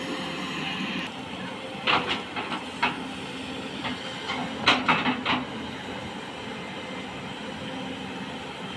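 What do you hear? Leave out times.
Diesel engines of two tracked hydraulic excavators, a JCB JS215 and a Tata Hitachi 210, running steadily under working load.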